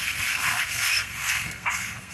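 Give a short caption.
Rice grains being stirred and swept around a hot clay pot with a bundle of thin sticks during puffed-rice roasting: a scratchy rustle full of small crackles, over a low steady hum.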